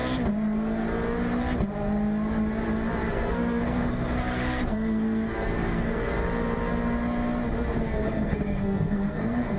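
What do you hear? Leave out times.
Peugeot 206 Group A rally car's four-cylinder engine running hard, heard from inside the cabin.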